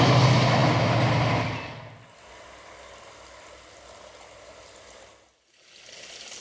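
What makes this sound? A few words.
vehicle engine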